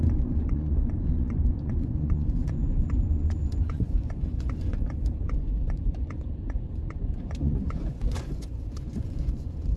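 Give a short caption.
A van's engine and road noise heard from inside the cab while driving slowly, a steady low rumble with frequent small clicks and rattles.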